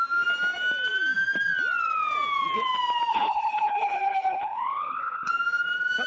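Police car siren sounding a slow wail: the pitch climbs, then sinks slowly over about three seconds, and climbs again about two-thirds of the way through.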